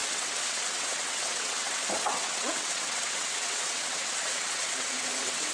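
Small waterfall spattering down a rock face: a steady, even rush of falling water. A brief faint voice is heard about two seconds in.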